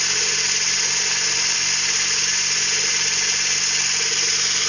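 Handheld electric stick blender with a whisk attachment running at one steady speed, whisking eggs into cake batter in a stainless steel bowl: an even motor whir with a strong hiss.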